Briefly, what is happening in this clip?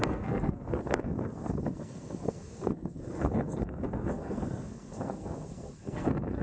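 Wind blowing across the microphone: a loud, uneven noise strongest in the low end.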